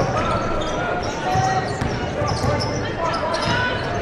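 A basketball being dribbled on a hardwood court, a series of faint thumps, under a low murmur of arena crowd voices.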